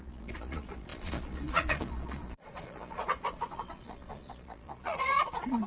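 Several domestic hens clucking in short repeated notes, with one louder, drawn-out squawk about five seconds in. A low rumble under the first half stops abruptly.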